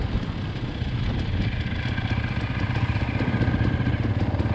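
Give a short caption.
Enduro motorcycle engine running under load.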